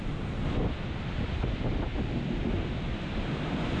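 Steady roar of a severe thunderstorm's wind and driving rain, with strong gusts buffeting the microphone in a low rumble.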